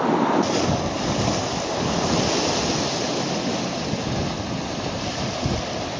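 Wind buffeting the microphone, then from about half a second in, sea waves breaking and washing over rocks in a steady rushing hiss, with gusts of wind on the microphone.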